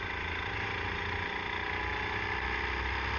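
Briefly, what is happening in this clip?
Go-kart engine heard from on board while racing, its pitch climbing repeatedly as it accelerates and dropping back when it lifts for corners, over a steady low rumble.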